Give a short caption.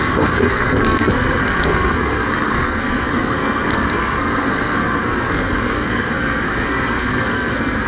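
Steady road and engine noise of a vehicle on the move.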